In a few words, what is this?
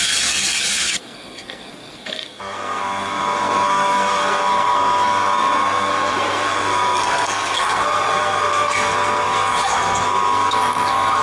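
water, machine hum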